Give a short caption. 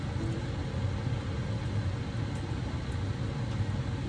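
Water being boiled on the stove, a steady low rumble.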